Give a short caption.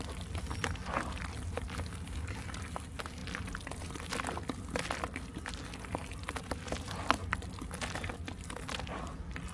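Thick wet mud squelching as hands knead and squeeze it in a plastic basin of water, a continuous run of irregular wet pops and smacks.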